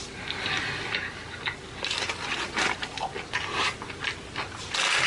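Close-miked chewing of a mouthful of fried chicken sandwich: wet mouth sounds with many small crackles and crunches, and a louder noisy burst about four and a half seconds in.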